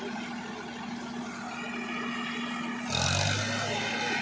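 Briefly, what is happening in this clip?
Farmtrac 45 Supermaxx tractor's diesel engine straining under load as it tries to climb out of a sandy trench towing a trolley.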